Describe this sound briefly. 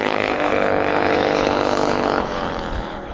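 Pre-war motorcycle engines running hard on a beach drag strip, their note rising and falling as they race.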